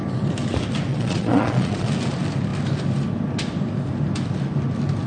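Steady low background hum, with a few light clicks and taps from handling on the work surface, two of them about two thirds of the way through.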